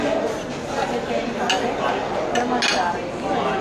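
Metal cutlery clinking on ceramic plates as food is cut and handled: a clink after about a second and a half, a louder pair close together near three seconds, and another just before the end. Underneath runs a steady murmur of voices.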